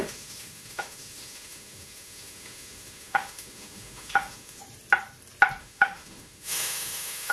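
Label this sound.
frying garlic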